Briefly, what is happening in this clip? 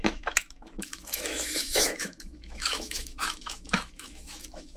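Close-miked biting and chewing of crispy, sauce-coated Korean yangnyeom fried chicken: irregular wet crunches and crackles throughout.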